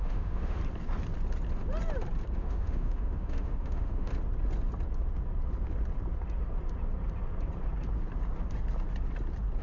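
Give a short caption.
Four-wheel-drive vehicle driving on a gravel dirt road: a steady low rumble of engine and tyres, with scattered crackles of gravel and small rattles throughout.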